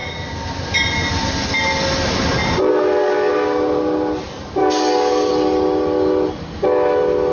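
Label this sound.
train horn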